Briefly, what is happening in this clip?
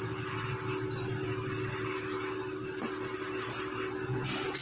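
Serving utensils clattering against a plastic bowl as glass noodles are ladled out of a pot: a few faint clicks.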